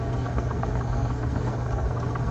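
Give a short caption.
Magpie Daedalus electric spinner running steadily, its motor driving the flyer and a full bobbin of corespun art yarn at high speed with a steady low hum.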